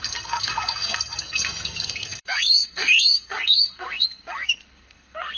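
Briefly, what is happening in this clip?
Tap water running from a kitchen faucet onto cupped hands over a steel sink, splashing steadily.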